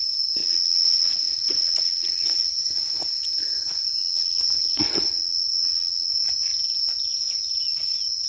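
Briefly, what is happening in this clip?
A steady, high-pitched insect drone with scattered light ticks and rustles.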